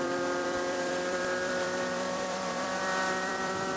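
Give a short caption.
Supercharged 1.6-litre four-cylinder engine of a 2006 Mini Cooper S John Cooper Works, heard from inside the race-car cabin. It is held at high revs under full acceleration, its note climbing steadily toward about 7000 rpm.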